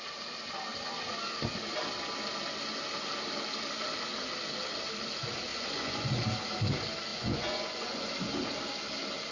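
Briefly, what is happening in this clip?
Oil sizzling in metal woks over gas burners, with occasional clinks of metal cookware.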